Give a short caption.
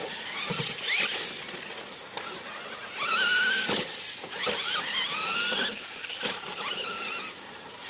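Losi LMT radio-controlled monster trucks racing on dirt: their electric motors and drivetrains whine, rising and falling in pitch as the trucks speed up and slow down. A few short knocks come through, as from trucks landing off jumps.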